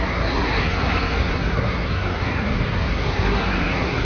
Traffic Noise, Standing on the roadside, Aircraft flying through, Sony PCM D50 + Soundman OKM II
Datong District, Taipei City, Taiwan